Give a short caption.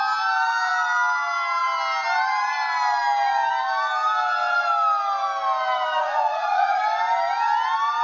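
Sirens of several fire engines wailing together, many overlapping tones sliding up and down out of step with one another, steady in loudness throughout.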